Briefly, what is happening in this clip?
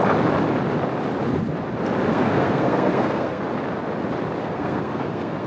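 Wind rushing over the microphone of a camera mounted on the outside of a moving car, mixed with road noise.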